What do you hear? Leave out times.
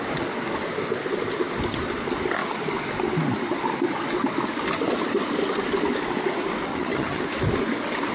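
Stream water rushing steadily.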